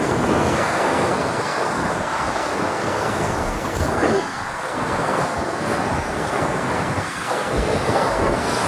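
Ocean swell surging and washing over a rock ledge in steady, rising and falling waves of noise, with wind buffeting the microphone.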